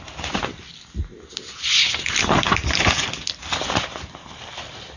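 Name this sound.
paper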